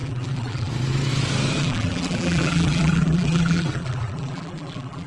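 A motor vehicle's engine passing by, growing louder to a peak about two and a half seconds in and then fading away.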